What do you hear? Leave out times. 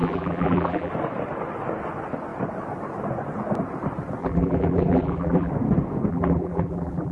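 Thunder rumbling and crackling.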